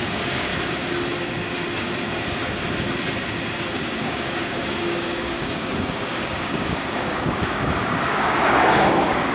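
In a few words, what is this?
freight train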